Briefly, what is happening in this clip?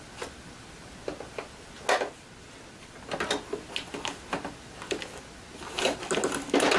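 Irregular clicks and rustling of a fabric cap clamped in an octagonal embroidery hoop being handled and shifted on a sewing machine bed.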